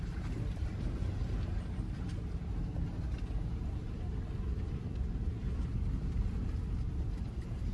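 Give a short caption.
A 4WD's V8 engine and tyres heard from inside the cabin, driving slowly along a rough, muddy dirt track.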